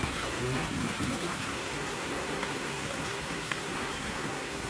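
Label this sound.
water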